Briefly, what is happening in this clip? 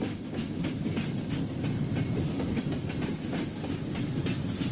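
A train rolling past on the track, its wheels clicking rapidly and steadily over rail joints and points over a continuous rumble.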